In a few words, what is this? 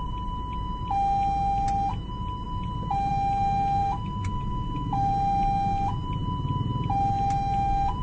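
ambulance siren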